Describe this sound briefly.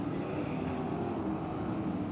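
Several IMCA Modified dirt-track race cars' V8 engines running at speed together, an overlapping engine drone whose pitch rises and falls as the cars work around the track.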